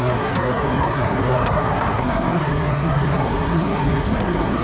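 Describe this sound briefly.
Steady low background rumble with a faint hum, with a few faint scattered ticks as small wires and terminal screws on a controller socket are handled.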